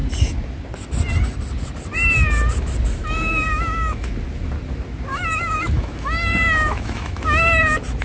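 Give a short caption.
A tuxedo stray cat meows over and over, begging for food.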